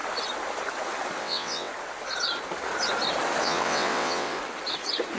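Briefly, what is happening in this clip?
Sea waves breaking and washing up a sandy beach.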